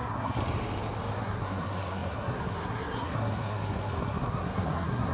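A stream of motorcycles riding past, their engines making a steady low drone that grows gradually louder as more bikes come close.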